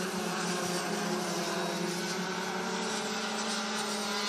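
Rotax Max DD2 two-stroke racing kart engines running on track, giving a steady engine note that drifts slightly in pitch.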